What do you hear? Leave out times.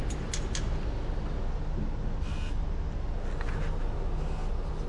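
Bus engine running with a steady low hum.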